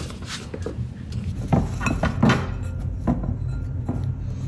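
A metal spoon scraping and knocking against a mixing bowl while flour-and-water pizza dough is mixed and pressed into a ball: scattered soft clicks, the loudest knock about two seconds in.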